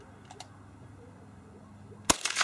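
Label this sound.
rifle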